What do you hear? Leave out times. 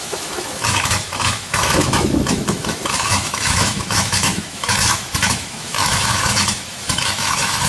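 Electrical arc from a short-circuiting power line on a utility pole, crackling and buzzing in loud, irregular surges.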